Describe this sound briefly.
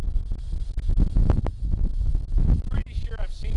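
Strong wind buffeting the microphone, a heavy low rumble throughout.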